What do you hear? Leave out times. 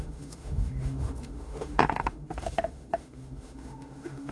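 Kitchen knife scoring whole trout on an aluminium tray: irregular clicks and scrapes of the blade against the metal tray, with the light jangle of metal bracelets.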